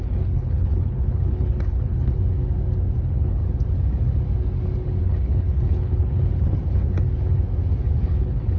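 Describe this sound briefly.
Steady low engine and road rumble heard from inside a vehicle cruising on a highway, with a faint steady hum above it.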